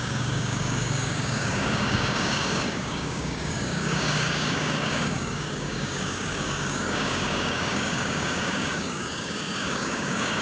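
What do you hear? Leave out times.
Gas torch flame burning steadily with a jet-like rush.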